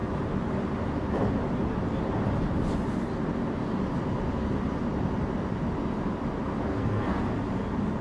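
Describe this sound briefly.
Cabin running sound of a JR West 321 series electric train, a Toshiba IGBT-equipped car, cruising at a steady speed: a steady rumble of wheels and running gear on the rails, with a few faint clicks now and then.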